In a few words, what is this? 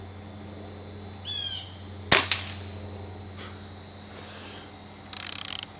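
air rifle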